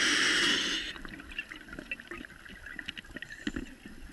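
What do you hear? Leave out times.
Scuba diver breathing through a regulator underwater.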